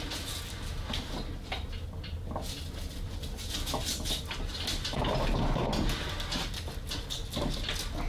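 Handling noise from a folded collapsible wagon being pushed together and strapped: the fabric and strap webbing rustle, with small clicks and knocks from the metal frame and a louder knock and rattle a little past the middle.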